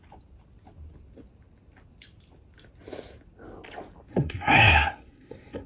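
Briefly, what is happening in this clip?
A person chewing and biting food close to the microphone, with many small wet clicks.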